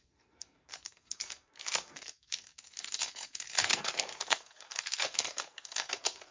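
Foil Pokémon booster pack wrapper crinkling as hands open it, starting about a second in, a dense run of sharp crackles.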